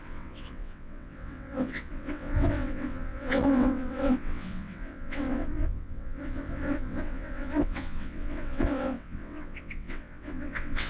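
Flies buzzing close to the microphone, their hum wavering and coming and going, with sharp clicks now and then from hand tools working on the engine's spark plugs and leads.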